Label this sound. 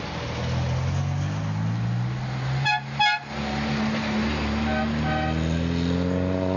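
car horn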